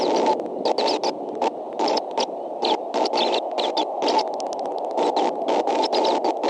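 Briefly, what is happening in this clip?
Constant crackling noise like static on the nest-cam microphone, a dense hiss with rapid flickering breaks.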